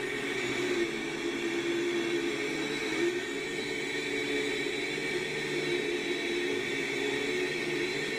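Syma X5C quadcopter's motors and propellers whirring steadily, heard on the recording from the drone's own onboard camera as it flies low over the ground.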